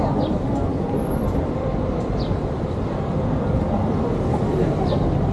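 City street ambience: a steady rumble of passing traffic with the voices of passers-by in the background, and a few short, high, falling chirps.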